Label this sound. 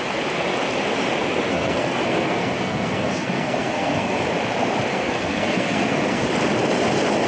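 ocean waves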